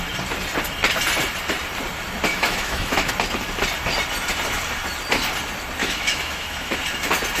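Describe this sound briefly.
Passenger coach wheels running on the track: a steady rumble broken by frequent, irregular clicks and clacks as the wheels strike rail joints and pointwork, heard from the open coach doorway.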